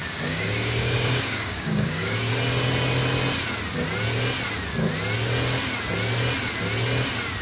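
An old Ford pickup's fuel-injected gas engine, freshly revived after sitting dead, being revved by hand at the throttle, its pitch rising and falling over and over about once a second. A steady high whine runs underneath.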